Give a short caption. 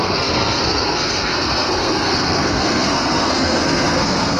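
Boeing 737-800's CFM56-7B turbofan engines on approach power as the jet descends toward the runway. The engine noise grows steadily louder as it comes close, with whining tones that sweep in pitch as it passes by.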